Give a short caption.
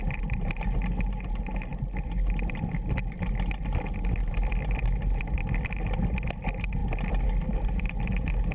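Mountain bike rolling down a rocky dirt trail, heard through a bike-mounted GoPro as a loud, steady, muffled rumble of wind and the jolting of the bike over stones, with most of the sound low.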